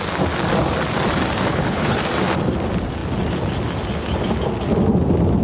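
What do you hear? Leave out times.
Heavy rain falling steadily, with a low rumble underneath.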